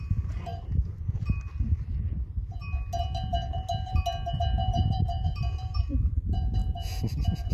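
A small bell hung round a water buffalo's neck clanks again and again as the animal grazes. The ringing grows steadier from about two and a half seconds in.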